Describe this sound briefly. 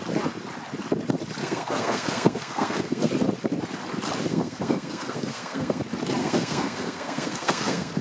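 Wind buffeting the microphone in uneven gusts, over water rushing and splashing along the plastic hull of a WindRider 16 trimaran under sail.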